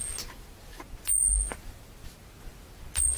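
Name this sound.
coin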